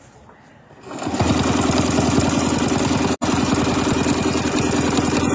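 Sewing machine starting up about a second in and stitching steadily at speed, its needle strokes an even rapid rhythm, with a momentary dropout midway.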